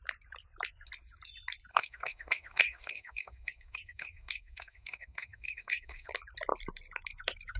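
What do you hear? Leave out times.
A cat eating raw beef with egg yolk, picked up close.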